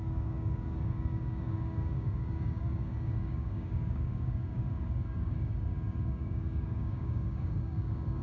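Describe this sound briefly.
Cabin noise of a Boeing 737-800 heard from a seat by the wing: a steady rumble with the whine of its CFM56-7B turbofan engines holding a constant pitch.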